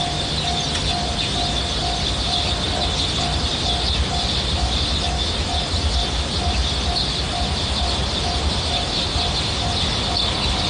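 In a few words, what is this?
crossing bell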